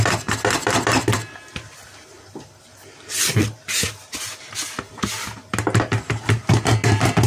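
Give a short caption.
Flour being poured and shaken out of a plastic bowl into a stand mixer's stainless steel bowl.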